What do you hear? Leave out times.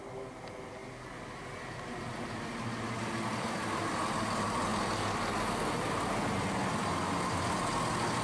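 Turbostar diesel multiple unit running through the station, its engine hum and wheel noise swelling as it nears. It holds steady and loud as the carriages pass.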